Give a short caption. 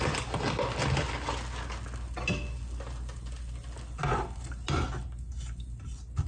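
Kitchen utensils and dishes clinking and knocking.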